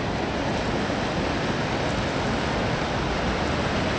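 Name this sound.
rain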